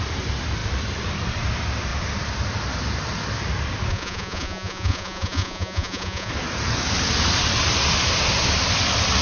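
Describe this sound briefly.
Small waterfall rushing.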